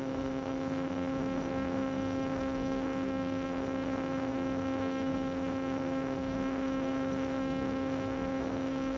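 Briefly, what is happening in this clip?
A steady hum at one fixed pitch with overtones, unchanging throughout, picked up aboard the RC truck while it sits still.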